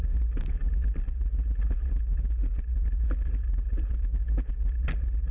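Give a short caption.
Racing wheelchair rolling fast on a track, heard from a camera mounted on its frame: heavy wind rumble on the microphone with rattles and clicks from the chair.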